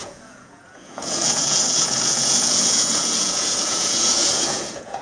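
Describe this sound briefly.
Model class 47 diesel locomotive running along the track, the whirr of its small electric motor and the rattle of its wheels on the rails.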